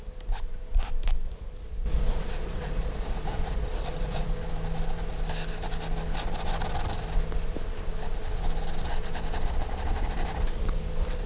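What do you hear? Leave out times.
Graphite pencil sketching on a paper drawing pad: continuous quick, scratchy strokes of outline and shading.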